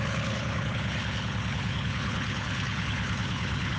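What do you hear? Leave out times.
Vought F4U Corsair's Pratt & Whitney R-2800 radial engine running at low power as the fighter taxis, a steady, rapid throb.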